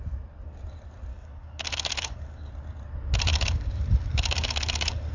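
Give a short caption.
A camera shutter firing in rapid bursts, four runs of fast clicking.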